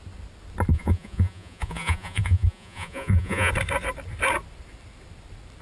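Footsteps and rustling through forest undergrowth: irregular crunches, snaps of twigs and leaves brushing close to the microphone, coming in short clusters with a sharp knock about three seconds in, then dying away near the end.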